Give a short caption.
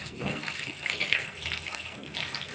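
Tap water pouring into a pan of raw chicken pieces and splashing as a hand rubs and rinses the chicken.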